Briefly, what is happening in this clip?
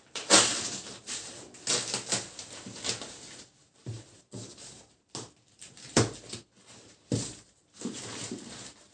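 Plastic packing straps being cut and pulled loose around a woven plastic sack, giving irregular clicks and snaps with crinkly rustling of the sack.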